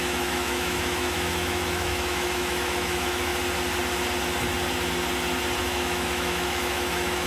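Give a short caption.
Tormach PCNC 1100 CNC mill spindle running steadily as an end mill cuts sheet stock under flood coolant.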